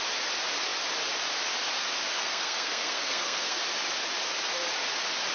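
Steady rush of falling water, like a waterfall, unbroken and even in level.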